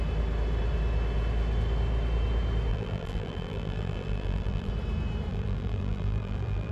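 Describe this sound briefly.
Mercedes-Benz O405NH city bus heard from inside the cabin while driving: a low engine rumble under a driveline whine.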